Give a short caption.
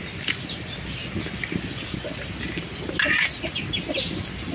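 Steel ladle and pots clinking: a handful of sharp clinks spread out.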